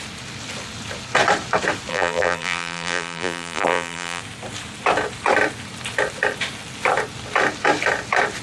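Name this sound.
pan stirring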